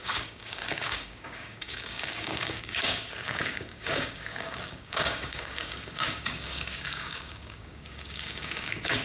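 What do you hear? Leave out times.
Hands squishing and kneading glossy slime mixed with foam beads and styrofoam balls, giving a continuous run of irregular clicks, crackles and pops.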